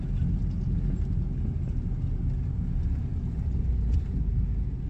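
Off-road 4x4 pickup crawling slowly over a rocky trail, its engine making a steady low rumble. There is a single knock about four seconds in.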